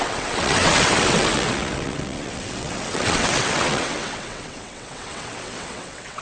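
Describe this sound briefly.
Sea surf: waves washing in as a steady rush.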